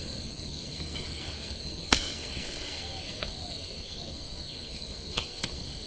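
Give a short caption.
Insects chirring steadily and high.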